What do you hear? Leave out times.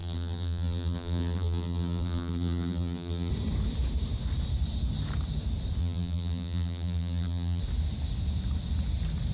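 Insect chorus.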